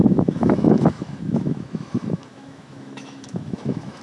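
Wind buffeting the microphone in gusts, strong for about the first two seconds and then easing off to a quieter background with a faint low hum.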